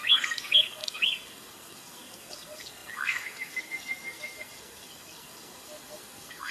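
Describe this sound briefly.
Birds calling.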